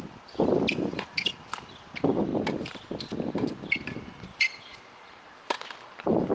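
Tennis rally on an outdoor hard court: sharp pops of racket strings hitting the ball, ball bounces and players' footsteps on the court. Several short bursts of low, rough noise come in between.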